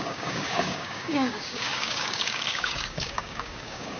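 Water splashing and trickling in a plastic basin as hands wash cut pieces of bata fish.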